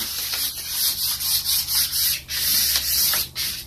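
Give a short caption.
Repeated scratchy strokes and rubbing on a large sheet of cartridge paper, as willow charcoal is drawn across it and smeared by hand, with short pauses between strokes.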